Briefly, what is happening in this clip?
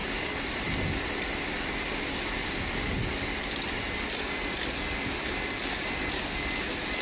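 Light clicks and taps of the Ertiga rooftop AC's plastic cover being handled and worked loose, in small clusters.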